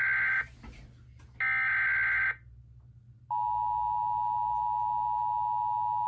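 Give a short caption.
TFT EAS 911 encoder/decoder sending an Emergency Alert System relay.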